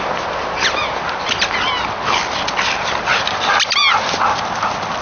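Belgian Tervuren sheepdogs yelping and whining in excited play while running. Short, high yelps come every second or so, with a loud burst of yelps a little past the middle as the pack runs close by.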